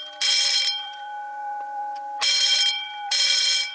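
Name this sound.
fire alarm bell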